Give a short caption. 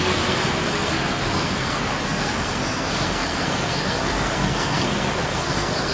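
Road traffic noise: vehicles running steadily.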